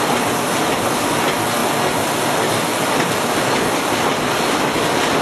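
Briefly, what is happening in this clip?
Flexo printer-slotter-die-cutter-folder-gluer for corrugated boxes running in production: a steady, loud mechanical din of turning rollers and board sheets feeding through the line.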